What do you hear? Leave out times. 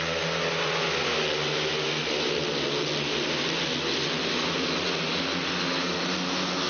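Several speedway bikes' 500 cc single-cylinder methanol engines racing round a dirt track together, their engine notes rising and falling in pitch as the bikes accelerate and sweep through the bends.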